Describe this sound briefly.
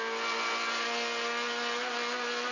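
In-car sound of a Fiat 128 race car's four-cylinder engine under full throttle, its note climbing slowly through the gear.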